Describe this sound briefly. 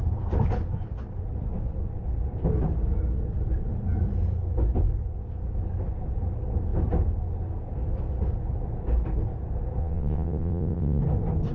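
KiHa 20-series diesel railcar running, heard from inside the car: a low rumble with irregular clicks and clatter from the wheels and rails.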